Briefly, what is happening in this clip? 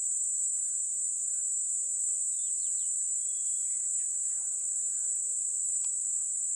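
Insects keep up a loud, steady, high-pitched drone throughout.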